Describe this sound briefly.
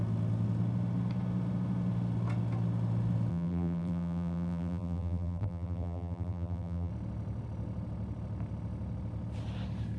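John Deere 35C mini excavator's diesel engine running steadily under load while the arm and bucket work a gravel pile.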